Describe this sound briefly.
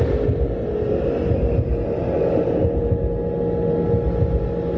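Sound-therapy meditation drone.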